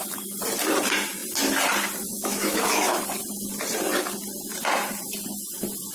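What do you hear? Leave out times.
Metal ladle scraping and clinking against the inside of a metal pressure cooker as thick chicken masala with tomato purée is stirred.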